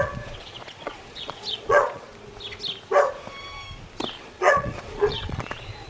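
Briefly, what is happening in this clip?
A dog barking.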